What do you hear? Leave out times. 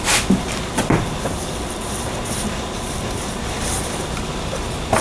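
Wet concrete being tipped from a plastic cup and pressed by gloved hands into the edges of a countertop mold: irregular scraping, soft knocks and taps.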